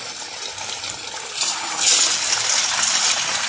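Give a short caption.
Coated chicken wings deep-frying in hot oil in an aluminium kadai, sizzling and crackling steadily.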